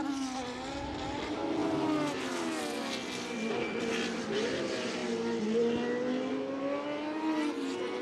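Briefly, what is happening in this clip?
Cosworth DFV 3.0-litre flat-plane V8 of a Ligier JS11/15 Formula 1 car accelerating hard through the gears, its pitch climbing and dropping back at each upshift.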